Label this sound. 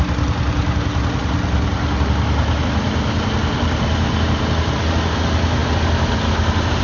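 tractor engine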